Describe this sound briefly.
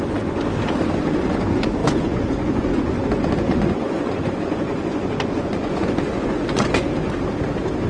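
Steady rush of wind and water around a sailing yacht under way, with a faint steady hum and a few sharp clicks.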